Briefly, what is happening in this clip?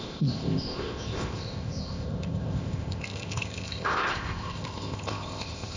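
A single dull knock.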